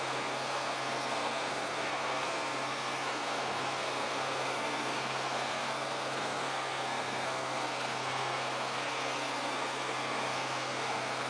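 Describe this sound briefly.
Diamond Katana DV-20's Rotax 912 flat-four engine and propeller running steadily, heard inside the small cockpit together with airflow noise, through the approach and touchdown of a touch-and-go landing.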